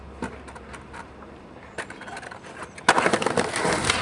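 Skateboard on concrete: a few light clacks, then about three seconds in a sharp clack as the board meets the ground, followed by loud wheel roll over the rough concrete bank with further sharp clacks.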